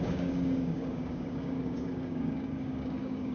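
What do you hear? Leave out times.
Scania bus's engine cooling fan running, a steady droning tone over the low rumble of the engine, heard from inside the passenger saloon.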